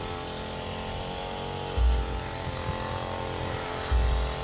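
A motor or engine running steadily, a hum made of several steady tones, with two short low thumps, about two seconds in and again near the end.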